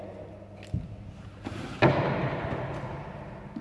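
Thumps of hands and feet on a wooden gym floor during a back walkover: a soft knock about a second in, then a loud slap about two seconds in that echoes and fades around the hall.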